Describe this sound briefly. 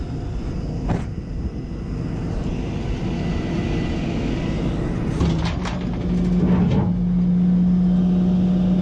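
Jerr-Dan rollback tow truck's winch pulling a car up the tilted steel bed, over the steady running of the Freightliner's diesel engine.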